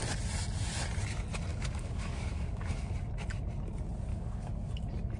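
Steady low rumble inside a car cabin, with faint scattered clicks and scrapes.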